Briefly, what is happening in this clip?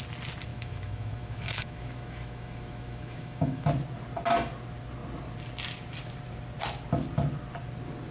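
A scattering of light clicks and taps from a small plastic bottle of copper BBs and its cap being handled and set down on a hard lab bench as the cap is taken off.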